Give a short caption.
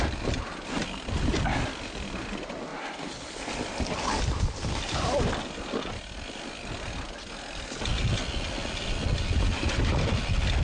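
Mountain bike being ridden over rough trail, its frame and parts rattling and clattering, with gusts of wind rumbling on the microphone.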